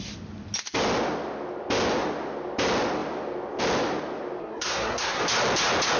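Semi-automatic pistol shots echoing in an indoor shooting range: four single shots about a second apart starting about half a second in, then a rapid string of about eight shots from about four and a half seconds in.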